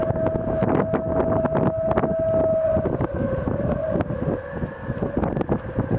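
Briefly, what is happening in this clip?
Wind singing in the shrouds of yachts' standing rigging.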